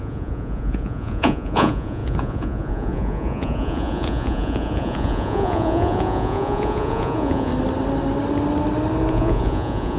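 Mercedes-Benz OC500LE city bus pulling away: a low engine rumble with a whine that rises in pitch, drops back and climbs again as the automatic gearbox shifts up. Two sharp knocks near the start, and light rattling clicks throughout.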